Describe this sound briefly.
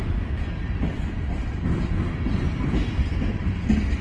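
Coal hopper cars of a freight train rolling past on the rails.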